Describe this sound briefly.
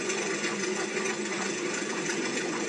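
A steady, unchanging mechanical drone made of many held tones, like a running engine, with no separate knocks or calls standing out.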